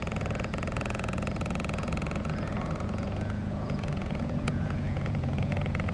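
An engine running steadily, a low even rumble with no change in speed.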